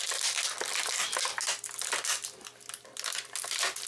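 Plastic action-figure packaging crinkling and crackling as it is handled and pulled apart by hand, with a short lull about two and a half seconds in.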